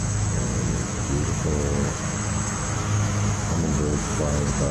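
A steady, high-pitched insect chorus trilling without a break, over a low hum, with brief faint voice-like murmurs twice.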